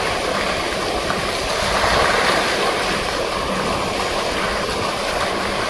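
Steady rush of water in a polar bear's pool, lapping and splashing around the swimming bear, swelling a little between one and a half and two and a half seconds in.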